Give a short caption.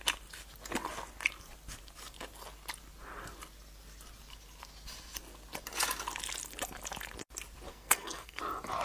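Close-miked eating sounds. Chewing and biting on meat pulled from a skewer.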